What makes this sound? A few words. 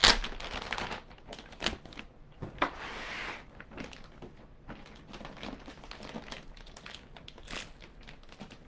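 plastic bag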